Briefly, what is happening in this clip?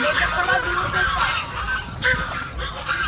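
A flock of white domestic geese honking and chattering on the water, many short calls overlapping without a break.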